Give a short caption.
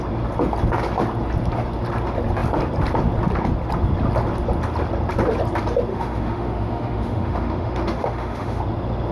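A dog wading and pawing in a shallow plastic kiddie pool, its feet splashing and sloshing the water in irregular splashes, over a steady low rumble.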